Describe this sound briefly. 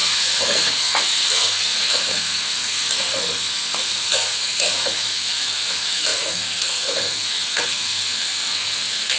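Diced potato and eggplant sizzling in hot oil in a karahi, with a spatula scraping and knocking against the pan as they are stirred.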